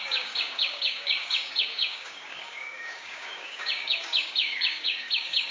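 Common tailorbird calling: a rapid run of short, high, evenly repeated notes, about four to five a second. It breaks off a little after one and a half seconds in and starts again about three and a half seconds in.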